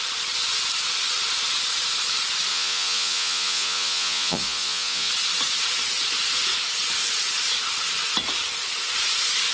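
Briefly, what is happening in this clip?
Pieces of meat frying in a large wok, sizzling steadily, stirred with a metal spatula, with a few sharp knocks of the spatula against the wok.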